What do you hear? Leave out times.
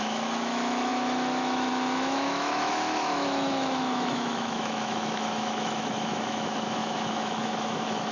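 Jet boat's inboard engine with open exhaust headers running steadily.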